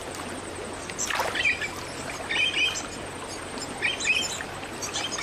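Small birds chirping in short high bursts, three or four times, over faint background ambience. A brief falling swish comes about a second in.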